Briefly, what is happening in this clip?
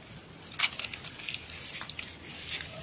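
Chickens clucking and a rooster crowing, with sharp snips and rustles of pruning shears cutting dragon fruit from the cactus stems, over a steady high-pitched tone.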